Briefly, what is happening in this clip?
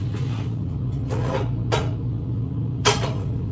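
Steady low hum of a running kitchen appliance, with a few sharp knocks and clatters from things being handled.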